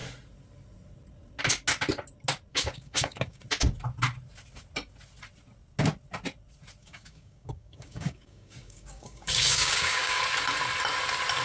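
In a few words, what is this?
frying onions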